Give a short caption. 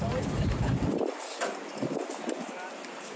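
Distant shouts and calls from players and people around a soccer field.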